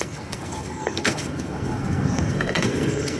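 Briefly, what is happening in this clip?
Wooden and leather handle spacers clicking and knocking together as they are slid one by one onto a sickle's tang, in irregular sharp clicks. A bird calls in the background in two wavering stretches.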